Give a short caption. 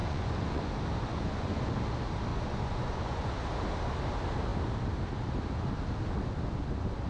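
A car driving along a road: a steady low rumble of tyres, engine and wind noise.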